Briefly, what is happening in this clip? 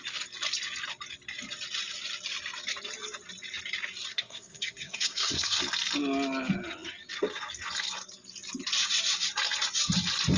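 A small hand scrub brush scrubbing the shell of a raw crab in short, irregular strokes, under a running tap splashing into a stainless-steel sink.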